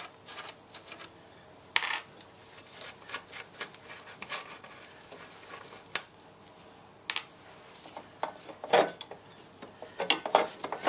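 A metal hand tool clicking and clinking against a car battery's terminals and hold-down clamp, in scattered sharp clicks. A busier run of rattling clinks comes near the end.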